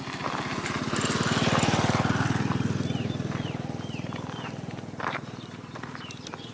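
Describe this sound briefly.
Animal calls.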